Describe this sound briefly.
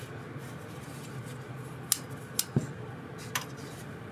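Scattered small metallic clicks and taps as carburetor parts and a screwdriver are handled during reassembly, a dozen or so irregular knocks, over a steady background hum.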